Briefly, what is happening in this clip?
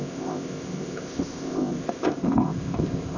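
Small metal clicks and knocks of hands handling and adjusting a Laguna 18BX bandsaw's Carter roller-guide assembly and lock lever on its guide post, over a steady low hum.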